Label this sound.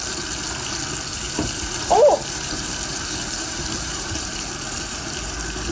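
water tap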